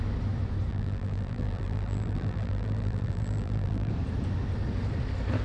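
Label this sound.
engine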